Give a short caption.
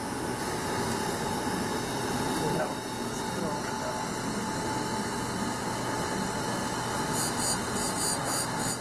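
Victor 618 surface grinder running, its wheel spinning with a steady hum and a thin whine.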